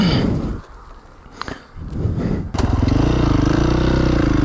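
A dirt bike engine catches about three seconds in and runs steadily at idle, the revs rising slightly once and settling. A brief loud sound comes at the very start, before the engine fires.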